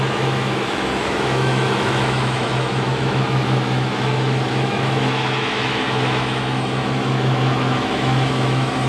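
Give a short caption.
Engines of several combine harvesters running together in a steady, continuous drone.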